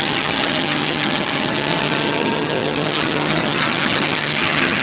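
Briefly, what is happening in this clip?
Prinoth M450s-1600 skid steer forestry mulcher running steadily.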